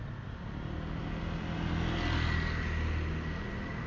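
A motor vehicle passing close by on the street, its engine and tyre noise swelling to a peak about two seconds in and then easing off.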